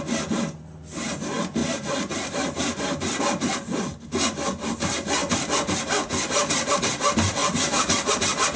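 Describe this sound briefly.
Japanese rigid-spine pull saw cutting through a thick Japanese pine blank in quick, even strokes. It stops briefly a few times.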